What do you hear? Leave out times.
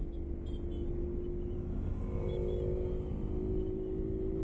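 Single-cylinder engine of a Hero Xpulse 200 4V motorcycle running steadily at highway cruising speed under heavy wind rush.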